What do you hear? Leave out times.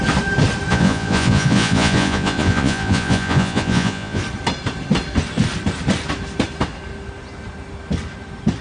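Four-car Sydney Trains Tangara electric train rolling slowly past over yard track, its wheels clicking and knocking irregularly over rail joints and points.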